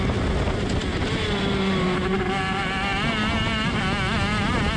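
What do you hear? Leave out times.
Onboard sound of a ROK shifter kart's 125 cc two-stroke engine at race pace, its note climbing through the revs and falling back again and again as it works through the gears and into the corners.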